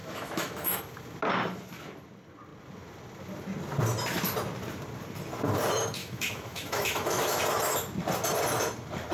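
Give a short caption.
PVC electrical conduit being worked by hand with a hand tool.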